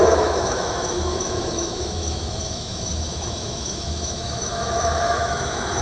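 Black howler monkeys howling: a deep, rough chorus tails off at the start and builds again from about four and a half seconds in. A steady high insect trill runs underneath.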